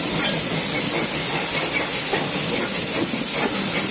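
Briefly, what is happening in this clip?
Steam locomotive hauling a train, heard from a coach window: a steady hiss of steam over the running noise of the coaches on the track.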